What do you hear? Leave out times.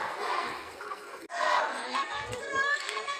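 Crowd of marching protesters shouting together, many high-pitched voices overlapping.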